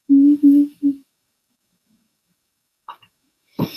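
A woman humming three short notes at a steady pitch, then quiet; a breath just before the end.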